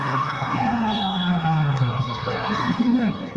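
Crowd of spectators cheering while a man's voice gives one long drawn-out shout that falls in pitch over about two seconds, followed by shorter shouted calls near the end.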